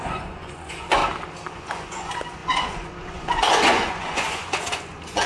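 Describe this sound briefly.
CAT hydraulic excavator demolishing a building: its diesel engine runs steadily underneath while masonry rubble and sheet metal crash and clatter.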